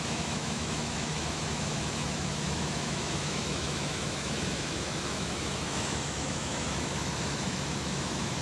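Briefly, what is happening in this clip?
Steady cabin noise of a high-wing light aircraft in cruise: the engine and propeller drone as a low steady hum under a loud, even rush of air.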